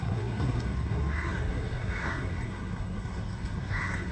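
Three short, harsh, duck-like calls, the first two close together and the third near the end, over a steady low rumble.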